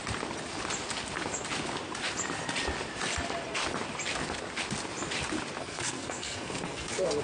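Footsteps on a concrete path: a steady walking pace of about two steps a second.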